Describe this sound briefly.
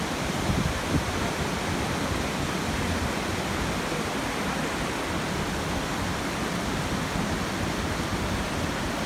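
Steady rush of white water tumbling over rocks in a waterfall stream, an even, unbroken roar.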